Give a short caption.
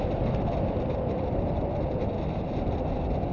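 Steady rush of airflow buffeting the camera's microphone during a paraglider flight, a constant low noise with no pauses.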